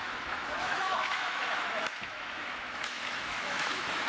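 Ice hockey small-area game: skates scraping the ice and indistinct players' shouts, with two sharp hits about one and a half seconds in and again a second later.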